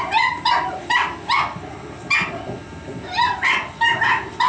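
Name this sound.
puppy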